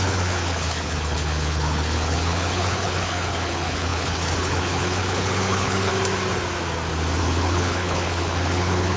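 Caterpillar D6R XL bulldozer's diesel engine running steadily under load as the blade pushes a pile of soil and brush, its note shifting slightly as the load changes.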